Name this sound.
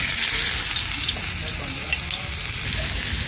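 frying food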